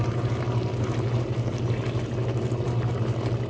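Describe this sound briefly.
Stew of chicken, potatoes and lentils simmering and bubbling in a steel pot over a low steady hum, with a few sharp knocks of a wooden spatula against the pot.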